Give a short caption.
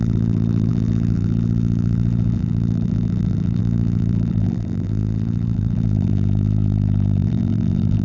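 1985 Honda Rebel 250's air-cooled parallel-twin engine: a couple of clicks.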